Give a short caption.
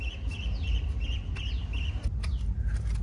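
Outdoor jungle ambience.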